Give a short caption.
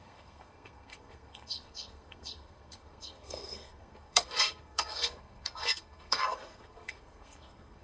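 Noodles and broth being slurped and eaten in clusters of short bursts.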